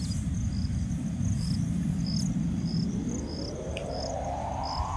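Crickets chirping in short, evenly spaced pulses at two alternating pitches, over a steady low rumble. From about halfway through, a tone rises steadily in pitch.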